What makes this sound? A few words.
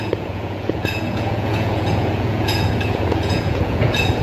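machinery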